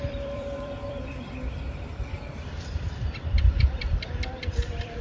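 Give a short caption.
Outdoor ambience.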